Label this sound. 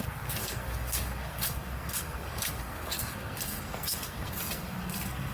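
footsteps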